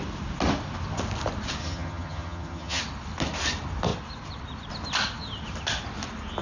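A series of sharp slaps and thuds from a martial artist's strikes and steps during a kung fu form, about ten in all and irregularly spaced. The loudest is about half a second in.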